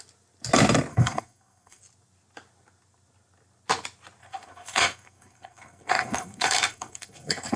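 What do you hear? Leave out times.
Product packaging of a small shaver box being pried and torn open by hand.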